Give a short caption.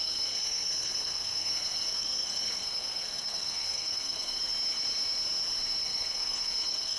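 Steady chorus of tropical forest insects: several high-pitched buzzing tones held at once.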